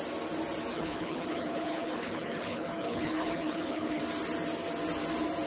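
Vacuum cleaner switched on and running steadily, its motor giving a constant hum with a steady whine over it.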